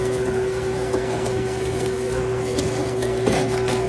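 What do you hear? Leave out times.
A small electric machine humming steadily at one pitch, with scattered light clicks and knocks over it.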